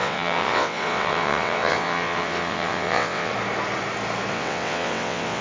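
Steady running of track-prep machinery: a rubber-tyred roller packing the dirt pulling track and a John Deere tractor, with engine hum and a few sharp knocks.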